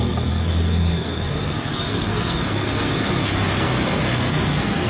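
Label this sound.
motor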